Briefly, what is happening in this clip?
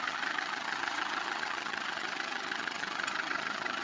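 Vintage Massey Ferguson tractor engine running steadily under load as it pulls a mounted plough through stubble.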